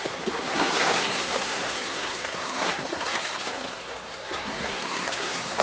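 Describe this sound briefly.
Seawater surging over and draining off concrete harbour steps: a steady rushing and splashing that swells and eases.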